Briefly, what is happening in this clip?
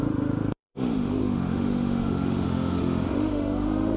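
Enduro motorcycle engine being ridden off-road, its pitch climbing and dropping again and again as the throttle is opened and closed.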